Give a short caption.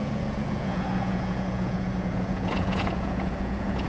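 Car engine running steadily with road and tyre noise, heard from inside the moving car.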